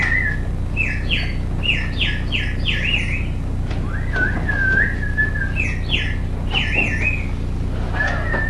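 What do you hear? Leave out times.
A caged songbird chirping and whistling: runs of four or five quick rising chirps alternate with longer held whistled notes.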